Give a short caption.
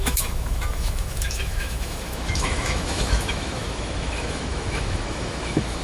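Woodland ambience: small birds chirping in short repeated phrases over a low steady rumble.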